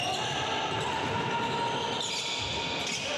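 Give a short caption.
Echoing din of a game in play in a large hall: mixed voices throughout.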